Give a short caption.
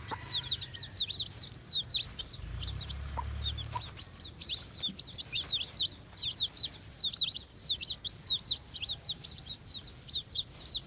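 Baby chicks peeping.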